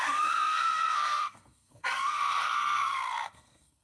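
Pug screaming while its nails are clipped: two long, high-pitched screams, each about a second and a half, held at a steady pitch with a short gap between them.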